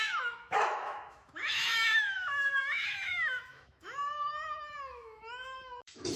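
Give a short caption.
Cats yowling: three long, wavering, drawn-out caterwauls of the kind cats make when squaring off.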